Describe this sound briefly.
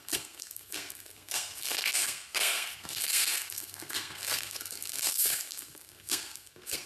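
Hands squeezing, stretching and pressing a thick blue slime packed with small beads, giving crackling, squishing sounds. These come in three long stretches of dense little pops, with short pauses between.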